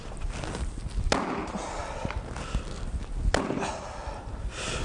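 Axe blows chopping into a wooden board laid across a stump: three sharp cracks, at the start, about a second in and about three and a half seconds in, as the same spot is struck again and again to cut through.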